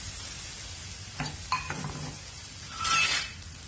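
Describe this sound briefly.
Spinach batter sizzling on the hot plate of an electric waffle maker, a steady hiss.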